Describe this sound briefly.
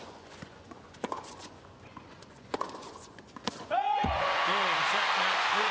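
Tennis rally.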